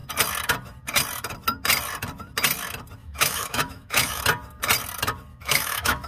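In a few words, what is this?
ratchet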